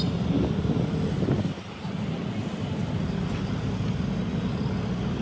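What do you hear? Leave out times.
Steady low rumbling background noise, like road traffic or an engine running.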